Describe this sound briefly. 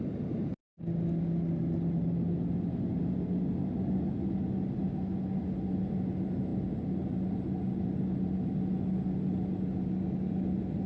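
Cabin noise of a Boeing 737-800.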